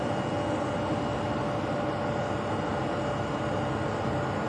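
Belt conveyor running: a steady mechanical drone with a few thin, steady whining tones over it.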